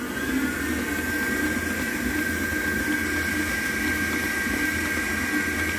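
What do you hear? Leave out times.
Electric mixer motor running while it kneads pizza dough.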